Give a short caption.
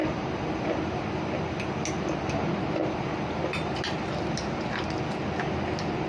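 Slate pencil being chewed: irregular, crisp crunching crackles.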